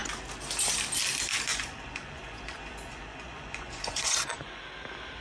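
Small objects clinking and rattling as they are handled, in two short bursts; the second ends in a sharp click, the loudest sound here.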